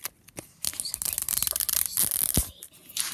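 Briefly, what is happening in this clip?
Crackling, rustling handling noise.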